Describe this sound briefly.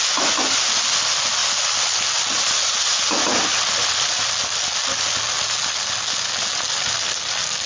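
Chilli paneer (fried paneer pieces, capsicum and onion in tomato sauce) sizzling steadily in a non-stick frying pan while a steel spatula stirs it, with a few short knocks of the spatula against the pan.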